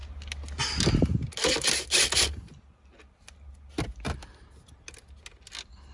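A run of sharp clicks and clacks about half a second in, then a couple of lighter clicks: hands and tools working on the bolts, plastic clips and wiring under a stripped-out car dashboard.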